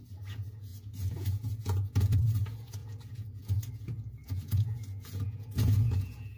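White plastic sink bottle trap handled and slid into place by gloved hands: irregular scraping, rustling and light clicks of plastic on plastic, with a couple of louder knocks.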